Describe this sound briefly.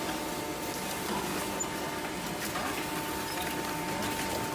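Garbage truck's hydraulic packer running with a steady hum as the ram compresses cardboard into a block.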